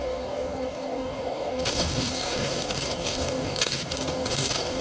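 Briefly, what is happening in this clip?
Stick welding with a small 120 A inverter arc welder.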